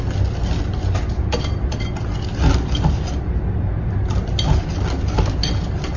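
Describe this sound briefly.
Wire whisk beating wet cake batter in a glass bowl: a steady stirring swish with many light clinks and taps of the wire against the glass, over a low steady hum.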